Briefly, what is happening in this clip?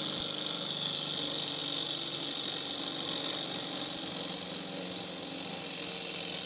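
Small hot-air Stirling engine running at a steady speed on its spirit-lamp flame, its flywheel and piston making a continuous mechanical running noise.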